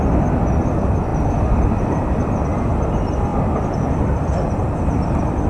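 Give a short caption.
Outdoor ambience: insects chirping continuously at a high pitch over a steady low background rumble.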